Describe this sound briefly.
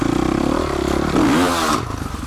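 Dirt bike engine running under throttle close to the microphone.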